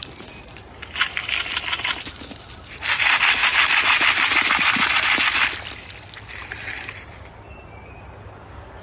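Rustling as a body-armour plate is handled in its cover, then a rasping rip lasting about three seconds midway through.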